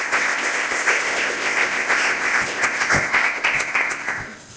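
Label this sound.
applause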